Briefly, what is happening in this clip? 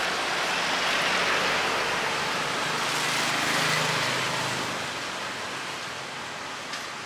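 Street traffic: motor vehicles passing in waves that swell and fade several times.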